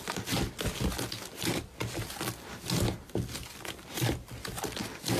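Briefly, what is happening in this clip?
Thick, air-bubbled green slime pressed and kneaded by hand in a plastic tub, giving a dense, irregular crackling of small pops and clicks as trapped air bubbles burst.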